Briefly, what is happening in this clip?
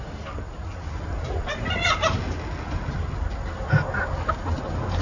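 Chickens clucking.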